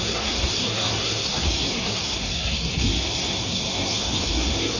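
Outdoor ambience: a steady, high insect hiss over a low rumble, with a few soft thumps.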